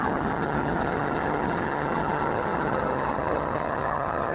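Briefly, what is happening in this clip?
McDonnell Douglas MD-11's three Pratt & Whitney PW4462 turbofans as the jet passes close by.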